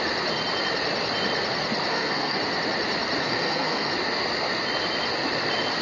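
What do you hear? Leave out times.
Steady insect chorus of crickets trilling.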